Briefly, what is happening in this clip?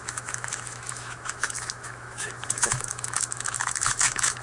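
Trading-card pack wrappers crinkling and tearing as card packs are handled and opened by hand, with irregular crackles throughout. A steady low hum runs underneath.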